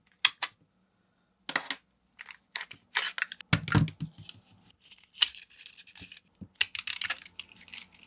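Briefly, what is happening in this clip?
Hi-Capa airsoft pistol being taken apart by hand: scattered metal clicks, scrapes and light knocks as the slide comes off and the recoil spring and guide plug are slid off the guide rod.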